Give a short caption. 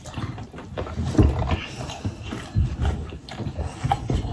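People eating roast chicken by hand, close to the microphone: chewing, biting and smacking, with irregular small knocks.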